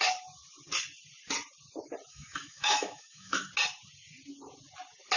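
Metal spoon scraping and clinking against the inside of a pressure cooker while stirring chopped onions as they fry. The strokes come irregularly, about two a second, the loudest a little past halfway.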